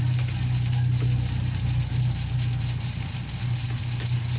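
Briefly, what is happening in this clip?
A steady low mechanical drone.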